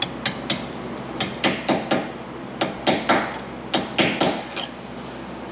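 Hammer striking a punch to drive a C-clip onto the metal hinge pin of a Honda Odyssey sliding door's center roller hinge. About fifteen sharp metal taps come in quick groups of three or four until the clip seats.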